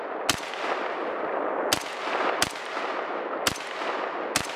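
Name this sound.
rifle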